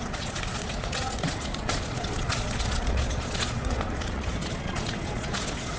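Two nunchaku being swung and twirled fast, making a quick, irregular string of whooshes and clicks.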